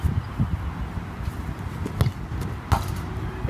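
A foot striking a soccer ball on grass: three sharp thuds. The first, about one and a half seconds in, is the loudest, and two lighter ones follow at roughly one-second spacing.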